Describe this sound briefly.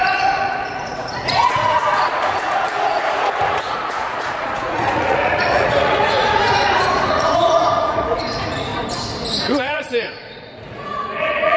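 A basketball game on a hardwood court: the ball bouncing and knocking on the floor again and again, under steady shouting and chatter from players and spectators.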